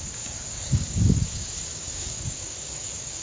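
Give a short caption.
Steady high-pitched chorus of field insects, with scattered low thumps and rumbles.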